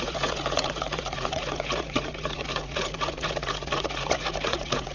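A hand wire whisk beats eggs and sugar in a stainless steel bowl, its wires clicking rapidly and irregularly against the metal as the mixture is whipped toward a foam for a sponge cake.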